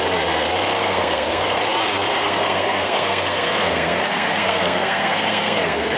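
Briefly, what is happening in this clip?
1958 Little Wonder hedge trimmer's O&R 1 hp two-stroke engine running steadily as the trimmer cuts.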